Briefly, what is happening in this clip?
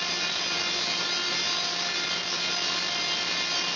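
Tesla coil discharging into the air.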